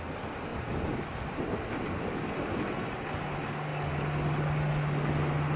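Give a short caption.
Wind buffeting the microphone over water lapping against a small boat.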